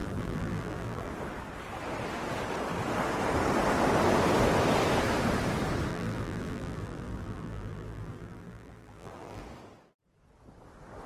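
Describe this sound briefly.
Sea waves breaking on a beach in slow surges, each one building to a rushing crash of surf and washing back out, about five in all.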